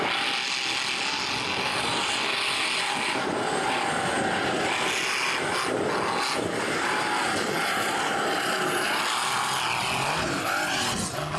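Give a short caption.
Formula Offroad hillclimb car's V8 engine at high revs, its pitch repeatedly climbing and falling as the throttle is worked.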